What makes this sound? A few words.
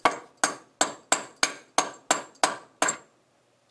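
hammer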